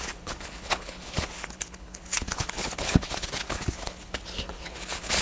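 Plastic packaging bag crinkling and rustling as it is handled and opened, in many irregular small crackles.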